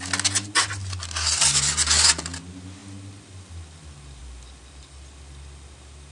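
Glass bottle-shaped wine glass rubbing and scraping against its polystyrene foam packaging insert as it is lifted out, with a few sharp clicks in the first second and a louder scrape at about two seconds. After that it goes quiet.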